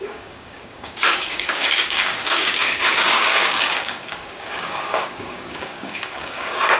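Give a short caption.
Knife cutting through the crisp baked puff-pastry crust of a stuffed pizza, crackling and crunching in bursts, with clinks of the knife and a slotted spatula against the metal baking tray.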